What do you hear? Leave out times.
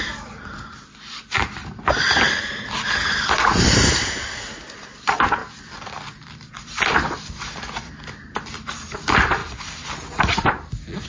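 Pages of a large art book being turned by hand, one after another.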